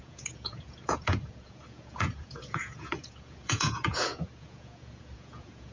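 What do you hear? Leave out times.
Close-up chewing of chicken adobo, with scattered clicks of a metal spoon and fork against the bowls.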